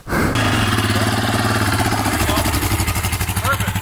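A small off-road engine that comes in suddenly about a third of a second in, then idles steadily with an even pulse.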